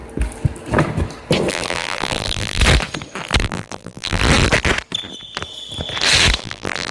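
Floorball play heard right by the goal: a run of sharp knocks, clatter and thumps from sticks, the plastic ball and bodies around the net, some of them close to the microphone. A short high-pitched tone sounds about four and a half seconds in.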